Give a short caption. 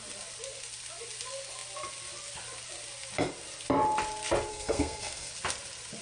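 A wooden spatula knocks and scrapes in a frying pan as cooked chana dal is stirred, with a faint sizzle underneath.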